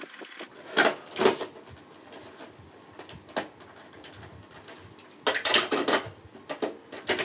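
Plastic clicking and scraping as a rebuilt battery pack is slid into an APC Back-UPS XS battery bay and the battery cover is pressed shut: two sharp clicks about a second in, then a cluster of knocks and rustles near the end.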